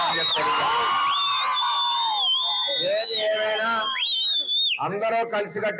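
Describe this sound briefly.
Loud, shrill whistling in three long whistles from a rally crowd, over crowd shouting and cheering.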